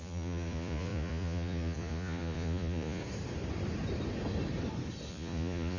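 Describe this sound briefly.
Freight cars of a slow Union Pacific train rolling past: a steady rumble of steel wheels on the rails.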